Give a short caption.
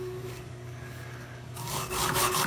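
A 3D-printed slider's bearings running along steel guide rods as the slider is pushed back and forth by hand.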